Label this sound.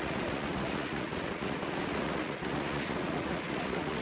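fireworks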